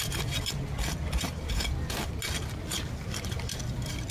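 Small hand trowel digging and scraping in loose garden soil and mulch: a run of short, irregular scratchy strokes.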